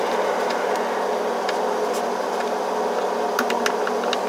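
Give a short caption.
3D-printed plastic snap-fit test pieces being handled: scattered light clicks and taps as the parts are pressed together, pulled apart and set down on the table, over a steady faint hum.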